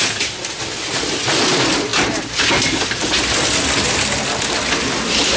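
Loud, steady rushing noise from a passenger hovercraft's engines and fans, growing louder about one and a half seconds in as the door opens onto the ramp.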